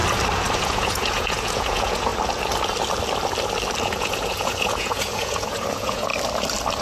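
Fish gravy bubbling at a hard boil in a pot over a charcoal stove, a steady hiss with scattered light clicks as a metal ladle stirs it. The gravy is boiling down fast.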